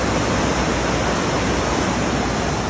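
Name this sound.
waterfall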